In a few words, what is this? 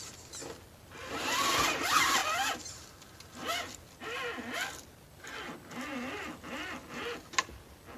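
RC car motor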